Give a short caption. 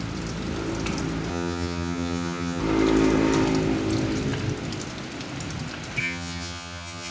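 Steady rain falling, with many small drop ticks.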